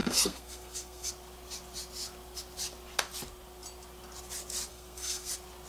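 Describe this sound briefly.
Kitchen knife chopping a cucumber on a plastic cutting board.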